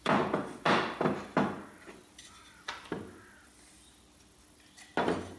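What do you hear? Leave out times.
Hardwood pieces knocked and set down on a perforated wooden workbench top.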